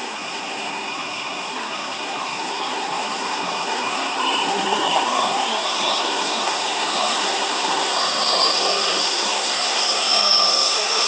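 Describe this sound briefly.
Jakadofsky Pro 6000 model turbine in a scale RC Eurocopter EC-120 helicopter spooling up.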